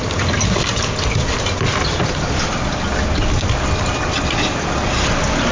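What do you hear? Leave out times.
Light taps and scuffs of cats' paws on a wooden shelf in a quiet room.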